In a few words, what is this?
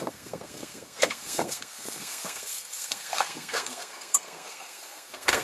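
tractor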